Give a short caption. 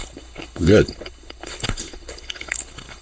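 Close-miked chewing of a soft, hot, gooey Cinnabon roll, with many small wet mouth clicks and lip smacks.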